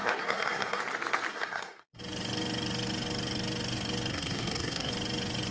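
Studio audience applauding and laughing, cut off abruptly about one and a half seconds in. After a brief gap, a steady buzzing hum holding several fixed tones follows.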